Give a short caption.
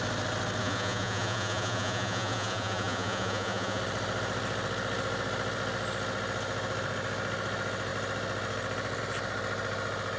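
Small diesel flatbed truck's engine running at a steady, low speed as the truck drives away, its sound fading gradually.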